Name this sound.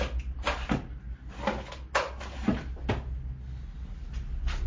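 handling noise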